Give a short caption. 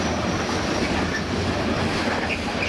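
Freight train wagons rolling past on steel wheels, clacking over the rail joints. The sound slowly fades as the train draws away.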